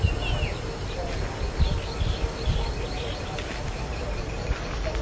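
Outdoor ambience: low rumbling background noise with a few faint bird chirps, including a short falling call about half a second in.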